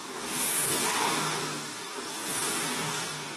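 Concept2 rowing machine's air flywheel whooshing faintly, swelling twice with two drive strokes at an easy, steady pace.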